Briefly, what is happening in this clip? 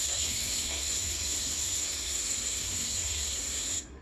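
Compressed air hissing through a tire inflator gun into a freshly mounted dirt bike rear tire.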